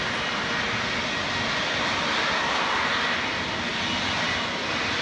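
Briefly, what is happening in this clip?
F-35B Lightning II in a jet-borne hover, its F135 engine and shaft-driven lift fan giving a loud, steady jet rush with a faint high whine.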